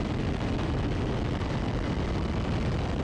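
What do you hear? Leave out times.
A 125cc two-stroke shifter kart engine running flat out at steady high revs, heard onboard at speed, with wind rushing over the microphone.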